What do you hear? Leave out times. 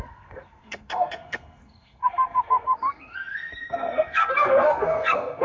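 American pit bull terrier puppy crying on its tether.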